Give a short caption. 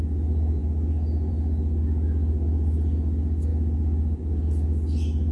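A steady low hum, with a few faint, short rustles and ticks scattered above it.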